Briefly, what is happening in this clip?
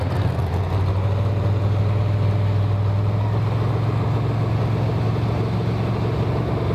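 4x4 pulling truck's engine revving hard under load as it drags the sled.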